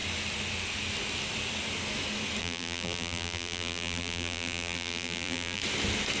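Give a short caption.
N scale model passenger train, pulled by a pair of SD24 diesel models, rolling past on the track.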